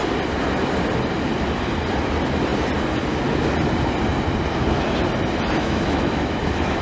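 Freight train of hopper wagons rolling past close by: a steady, loud rumble and rattle of steel wheels on the rails. Near the end a train horn starts up, a steady chord of several tones.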